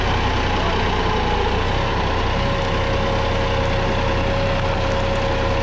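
Massey Ferguson 9500 tractor's diesel engine running steadily under load while pulling a three-bottom mouldboard plough through the soil. The engine note dips slightly about one and a half seconds in, then holds even.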